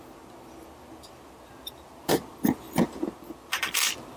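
Sharp clicks and knocks of small metal parts as a Leica M3's shutter speed control module is fitted to the camera body and the body is handled, starting about two seconds in; the loudest is a cluster of knocks near the end.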